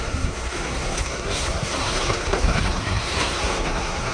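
Tata 14-wheel lorry's diesel engine running steadily with a low rumble, with an even hiss of noise over it.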